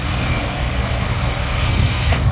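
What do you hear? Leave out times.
Peterbilt Model 388 truck tractor's diesel engine running as the truck is driven around the lot.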